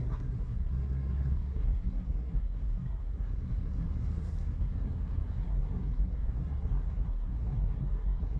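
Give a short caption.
Car cabin noise while driving: a steady low rumble of engine and tyres on the road.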